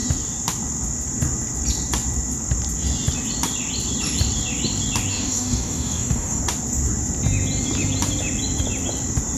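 Crickets trilling in one steady, high-pitched note throughout, with two brief runs of short bird chirps over a low outdoor background hum.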